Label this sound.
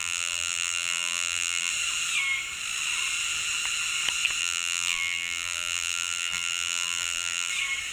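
cicadas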